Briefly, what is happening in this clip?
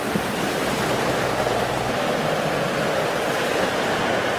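4WD vehicles wading through a river crossing: water rushing and splashing around the wheels and bodywork, with the engines running steadily underneath. The mix changes abruptly a few times.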